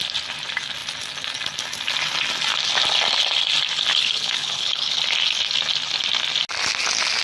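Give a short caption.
Banana-leaf-wrapped fish parcels frying in hot oil on a cast-iron dosa griddle.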